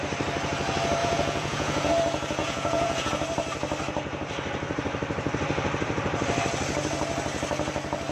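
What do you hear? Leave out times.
Engine-driven circular saw of a mobile sawmill ripping waru (sea hibiscus) planks.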